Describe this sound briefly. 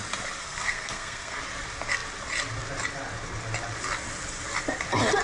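Metal spoon stirring and scraping a green coriander, ginger and garlic paste frying in masala in a nonstick pan.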